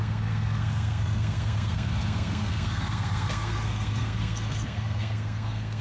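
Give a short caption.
Steady low hum of an idling vehicle engine, even in pitch throughout.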